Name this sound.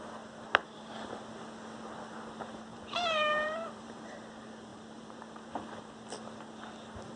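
cat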